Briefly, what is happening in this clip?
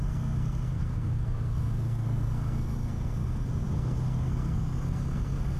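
Honda VFR800F's 800 cc V4 engine running steadily at an even pitch while riding, with a steady rush of wind noise.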